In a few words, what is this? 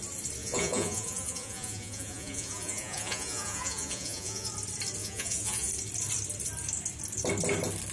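spoon and pot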